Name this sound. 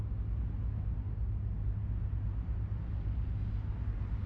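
traffic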